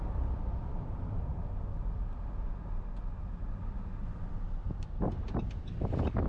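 Steady road and engine rumble of a car being driven, heard from inside. About four and a half seconds in, a quick run of short clicks and knocks comes in over the rumble.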